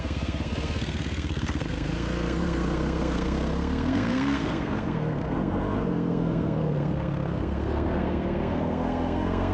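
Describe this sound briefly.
Off-road motorcycle engine running while riding a dirt trail, its note rising and falling with the throttle.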